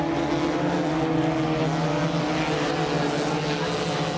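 Four-cylinder dirt-track race cars running laps, several engines droning together at steady revs with slight rises and falls in pitch as they go around the oval.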